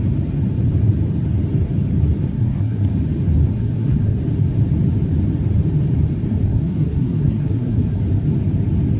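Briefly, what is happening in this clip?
Steady low rumble inside the cabin of a Boeing 737-800, the noise of its CFM56 engines and the aircraft in motion heard from a passenger seat.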